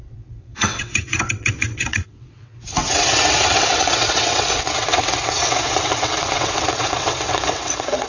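A quick run of light clicks and taps, then Canadian bacon sizzling steadily on a hot electric griddle, the sizzle starting suddenly about two and a half seconds in.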